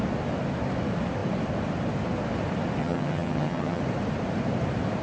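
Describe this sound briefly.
Thunder River rapids rushing steadily over rock ledges, a loud, even roar of white water.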